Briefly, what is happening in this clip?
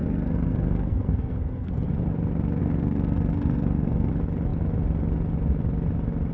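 Honda Shadow 1100's V-twin engine running steadily as the motorcycle is ridden.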